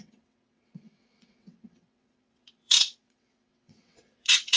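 PEX crimping tool being worked onto a crimp sleeve on the pipe: a few faint knocks, then a sharp metallic scrape about three seconds in and two more in quick succession near the end.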